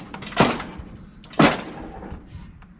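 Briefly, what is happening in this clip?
Ratchet strap being cranked tight to pull the piston and rod out of a Ford 770B front-loader lift cylinder.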